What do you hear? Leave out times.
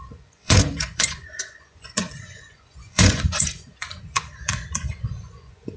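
Plastic keycaps being pried and snapped off an old Logitech Internet Keyboard by hand: a string of sharp plastic snaps and clicks.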